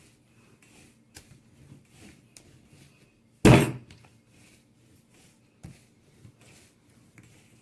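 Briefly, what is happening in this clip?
Flour-tortilla dough being kneaded by hand on a tabletop: faint rubbing and light taps.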